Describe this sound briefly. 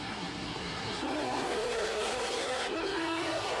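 Diesel freight locomotives passing with their multi-note chime horns sounding.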